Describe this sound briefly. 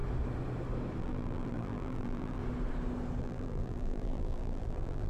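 Strong wind buffeting the camera microphone in a steady low rumble, with a faint steady hum underneath.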